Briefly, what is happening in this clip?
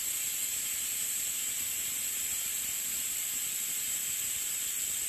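Aluminium pressure cooker whistling: the whistle weight vents steam in a loud, steady high hiss, the sign that the cooker has come up to pressure.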